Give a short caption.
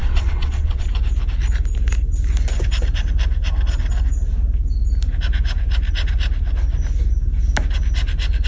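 Bottle opener scraping the latex coating off a paper scratch-off lottery ticket in quick back-and-forth strokes, in runs with a few short pauses, over a steady low hum.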